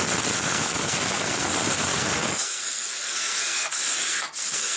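Pressure cooker whistling: steam blowing out loudly past the whistle weight as the cooker reaches pressure. The blast is fullest for the first two and a half seconds or so, then eases to a lighter steady hiss, broken by two short dips near the end.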